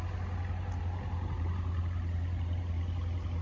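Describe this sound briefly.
Dodge Challenger SRT's Hemi V8 idling with its mufflers deleted: a loud, steady, deep exhaust rumble from the tailpipes.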